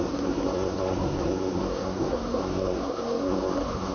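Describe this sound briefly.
Suzuki DR350 single-cylinder four-stroke trail bike engine running steadily under way.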